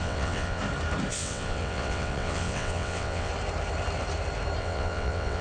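CSX GP39-2 diesel-electric locomotive running close by: a loud, steady low diesel drone from its turbocharged EMD 645 V12 engine, with a steady high whine over it. A short hiss of air comes about a second in.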